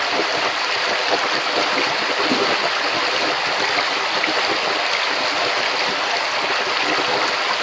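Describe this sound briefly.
Shallow rocky creek flowing fast through a riffle: a steady, even rushing and splashing of water.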